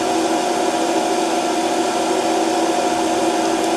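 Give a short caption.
Steady mechanical hum: a few held tones over an even hiss, unchanging throughout.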